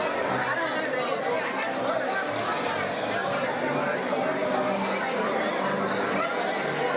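Church congregation chatting as they greet one another: many overlapping voices at once, steady throughout, in a large reverberant sanctuary.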